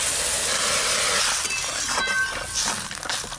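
Water poured from a clay pot into a hot aluminium karai of fried kohlrabi and red lentils, hissing and splashing as it hits the pan. The hiss starts at once, holds for about three seconds and fades near the end.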